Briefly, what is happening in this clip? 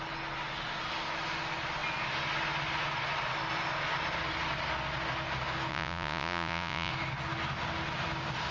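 Diesel locomotives of a long freight train approaching, their engines a steady low drone that grows steadily louder.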